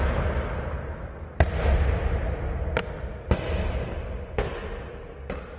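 A leather soccer ball bouncing down concrete stadium steps: about six sharp, echoing thuds at uneven intervals, each hit ringing out in the concrete stand and the whole fading steadily.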